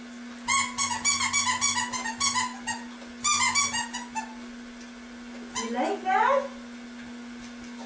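Dog whining in two quick runs of short, high-pitched squeaks, followed by a rising whine near the end.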